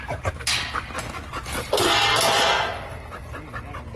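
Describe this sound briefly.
American bully dogs panting.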